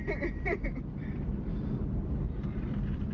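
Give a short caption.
Car cabin noise while driving.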